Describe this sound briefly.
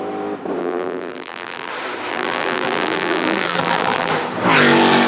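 V8 touring race cars at full throttle, the engine note climbing through the gears with short dips at each upshift.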